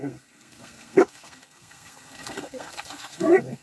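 Dogs vocalising in play: a single sharp bark about a second in, with shorter pitched calls near the start and near the end.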